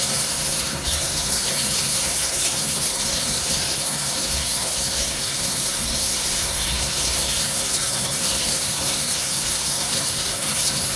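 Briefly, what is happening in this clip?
Sink tap running steadily while hands are washed under the stream.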